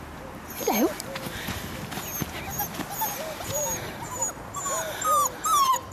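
Floodle puppy whimpering: a string of short, high whines that rise and fall, coming louder and more often toward the end, with one louder swooping call about half a second in.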